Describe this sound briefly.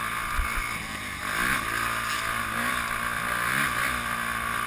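Dirt bike engine running close up, its pitch rising and falling as the throttle opens and closes.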